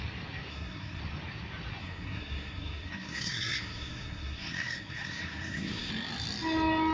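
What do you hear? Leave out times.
Freight train rumbling as it moves away along the track.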